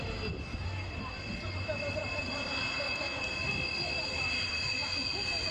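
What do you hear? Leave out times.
Sukhoi Su-30MKM's twin AL-31FP turbofans running at low power as the jet rolls along the runway, a steady high turbine whine over a low rumble, falling slightly in pitch.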